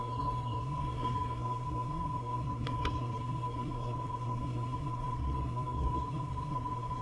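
SMC Oscar 1 FM CB radio receiving an S9 test signal from a signal generator, its speaker putting out a steady single-pitch test tone for the SINAD check, with a low mains hum underneath. A couple of faint clicks come about two and a half seconds in.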